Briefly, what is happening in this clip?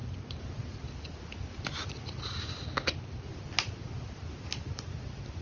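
Small plastic paint jar handled and its screw lid twisted off: faint scattered clicks.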